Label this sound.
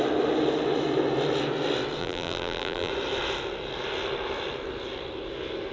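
model aircraft engine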